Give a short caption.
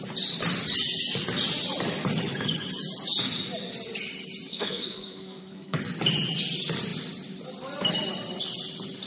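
Basketball shoes squeaking on a hardwood gym floor: a run of short, high squeaks coming in clusters, with a few thuds among them.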